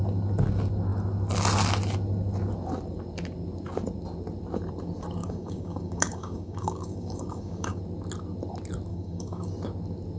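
A bite into crispy, sauce-coated fried food, with one loud crunch about one and a half seconds in, followed by chewing with scattered small clicks and crackles.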